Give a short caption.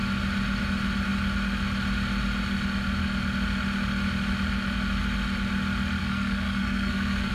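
Balerit 82 ultralight's engine running steadily at takeoff power, holding one even pitch through the takeoff run and climb-out, with wind rushing over the microphone.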